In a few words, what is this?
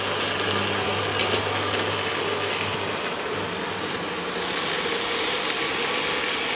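induction cooktop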